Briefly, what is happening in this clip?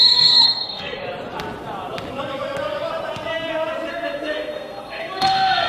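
Echoing gym ambience between volleyball rallies: players' and spectators' voices in the hall.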